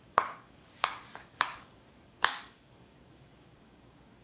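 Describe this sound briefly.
Silicone pop-it fidget toy bubbles pressed in with fingertips, giving a run of sharp pops.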